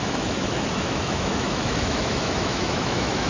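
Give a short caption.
Rocky creek rushing and splashing over boulders in small cascades: a steady, full rush of water.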